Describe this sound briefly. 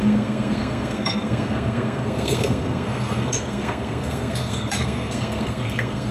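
Metal fork and spoon clinking and scraping against a ceramic bowl of noodle soup in scattered light clicks.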